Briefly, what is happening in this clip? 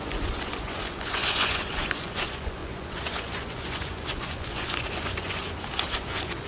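Dry forest-floor litter (pine needles, twigs and dead leaves) rustling and crackling in quick irregular crinkles as a hand parts it and pulls up a mushroom.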